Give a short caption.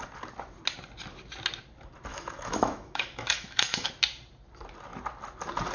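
Brass .223 cartridges clicking and clinking as they are picked from their cardboard box and pressed into a rifle magazine, in quick clusters of small metallic clicks.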